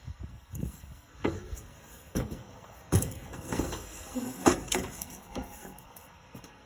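Metal compartment lid on a fire truck's body being opened and handled: a series of clunks and rattles, the loudest about two and a half and four and a half seconds in.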